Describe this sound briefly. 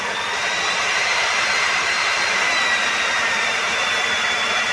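Rig-mounted electric diamond core drill running steadily while cutting a core in concrete.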